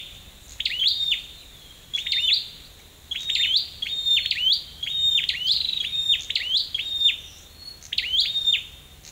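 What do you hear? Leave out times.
Flowerpecker (chim sâu đầu đỏ) calling: short, high chirps, each a quick sweep in pitch, given in fast bursts of two to four, over and over.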